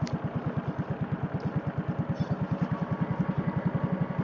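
Small boat engine running slowly, a steady even putter of about ten beats a second.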